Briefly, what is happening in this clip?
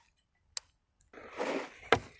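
Mostly quiet with no engine running: a few faint clicks.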